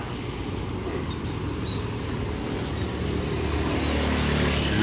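Suzuki Carry 1.0 van's four-cylinder engine idling steadily, louder from about three seconds in.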